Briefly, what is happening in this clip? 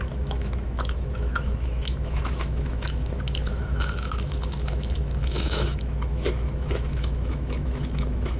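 A person chewing and biting food close to the microphone: soft wet clicks and crunches.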